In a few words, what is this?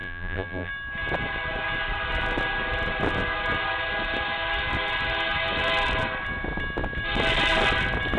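train horn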